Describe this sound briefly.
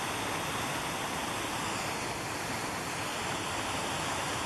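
Woodland brook rushing in whitewater cascades over rock ledges into pools: a steady, loud rush of falling water.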